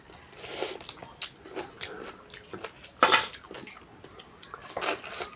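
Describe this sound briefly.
Close-up chewing of a mouthful of rice and mutton curry, with irregular sharp, wet mouth clicks and smacks.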